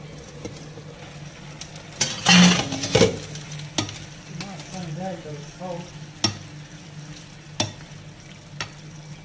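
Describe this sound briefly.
Diced pork sizzling in a non-stick frying pan while a plastic spatula stirs and scrapes, with sharp knocks of spatula and glass lid against the pan.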